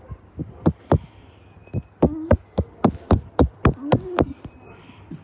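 A dog's body bumping and rubbing against the microphone while being petted: irregular sharp knocks and taps, several a second, coming thickest and loudest about halfway through.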